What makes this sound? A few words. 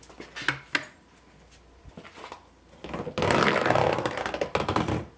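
feed sack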